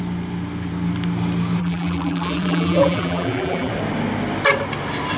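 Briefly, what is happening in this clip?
Truck engines running as vehicles drive by.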